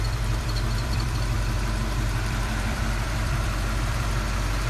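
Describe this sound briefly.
1978 Ford F-150 pickup's engine idling steadily with a low, even note.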